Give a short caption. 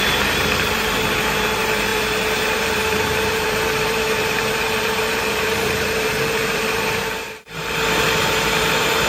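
Electric stand mixer's motor running with a faint, steady hum, its beaters whisking chickpea water as oil is added to make eggless mayonnaise.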